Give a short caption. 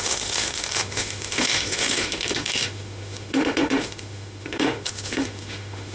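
A small plastic hardware bag crinkling as it is handled, with small steel machine screws and washers tipping out and clinking onto the tabletop.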